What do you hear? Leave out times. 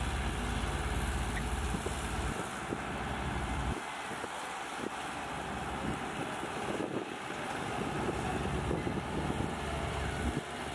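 Diesel engines of a Komatsu D58P and a Mitsubishi BD2G crawler bulldozer running steadily as the larger dozer tows the smaller one up out of the mud.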